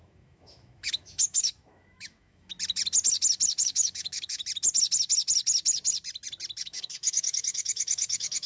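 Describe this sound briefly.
Caged sunbird (sogon) singing: a few chirps.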